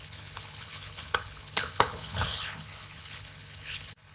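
Steel spoon scraping and clinking against an aluminium pot as chicken pulao is pushed around. Beneath it, the rice and ghee sizzle steadily over a high flame. There are a few sharp clinks, the loudest a little past one and a half seconds in.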